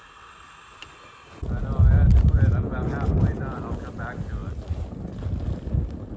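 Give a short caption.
Fire from a fuel puck and twigs burning in a folding steel Firebox stove.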